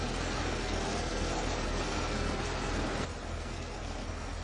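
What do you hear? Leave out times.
Fiat 480 tractor's diesel engine running steadily under load, driving a belt-driven threshing machine that is threshing pearl millet: a loud, even mechanical drone with a low engine hum and the thresher's constant rushing rattle.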